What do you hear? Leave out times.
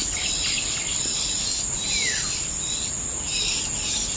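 Insects shrilling in a steady, high, even drone.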